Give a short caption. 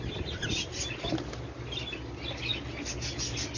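Caged birds, among them cockatiels, flapping their wings in quick flutters.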